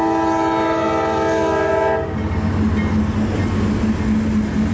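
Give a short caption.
Diesel freight locomotive's air horn sounding four blasts, long, short, long and long, the crossing warning as it nears a grade crossing. The heavy rumble of the locomotives and the train rolling by runs underneath.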